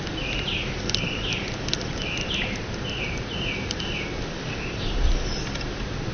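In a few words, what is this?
bird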